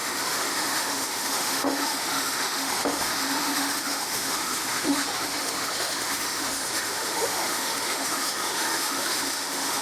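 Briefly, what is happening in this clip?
Tap water running into a stainless steel saucepan of potato chunks as they are rinsed and the water tipped off, a steady splashing.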